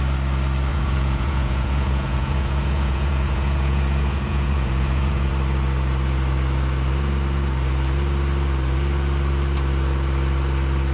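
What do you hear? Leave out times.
Mini excavator's engine running steadily at working speed while the rake attachment tears out brush and saplings. Its note shifts briefly under hydraulic load.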